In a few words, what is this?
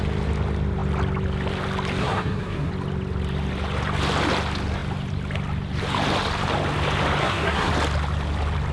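lapping water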